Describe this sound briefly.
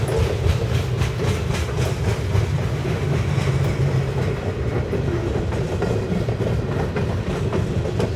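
Freight train cars (boxcars and hoppers) rolling past at speed: a steady rumble and clatter of steel wheels on the rails, with rapid clicks as the wheels pass over the track.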